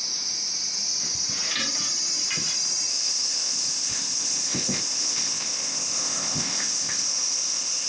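A steady, high-pitched insect chorus, with a few faint taps as a kitten bats at a string toy on a wooden floor.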